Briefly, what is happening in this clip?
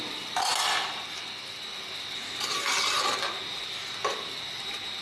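A slotted spoon stirring rice into boiling stock in an aluminium cooking pot.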